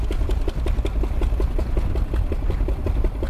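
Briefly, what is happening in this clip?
The Flying Millyard's 5-litre V-twin, built from two cylinders of a Pratt & Whitney Wasp radial aircraft engine, pulling the bike along at low revs.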